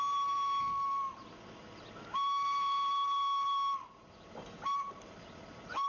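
Steam locomotive whistle blowing at one steady pitch: a long blast at the start, a longer one about two and a half seconds in, a short toot, and another long blast starting near the end. Steam hiss and train running noise fill the gaps between the blasts.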